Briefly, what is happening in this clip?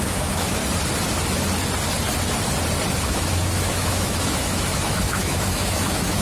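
Shallow stream running over stones.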